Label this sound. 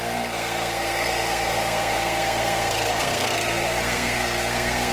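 two-stroke engine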